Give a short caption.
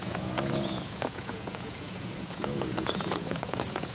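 Steady rain, with irregular sharp ticks of drops striking close by.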